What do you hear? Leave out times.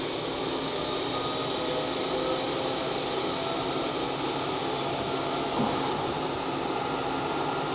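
TIG welding arc on thin titanium sheet.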